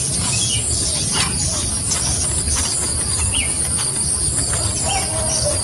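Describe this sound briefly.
A rooster crowing and chickens calling now and then, five or six short calls spread through the stretch.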